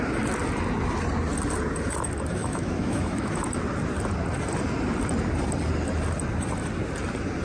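Urban street ambience heard while walking: a steady low rumble of road traffic, with a few faint clicks.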